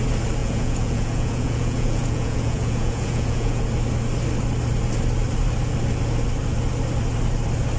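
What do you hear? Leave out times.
Car driving at road speed: a steady engine hum under even tyre and road noise.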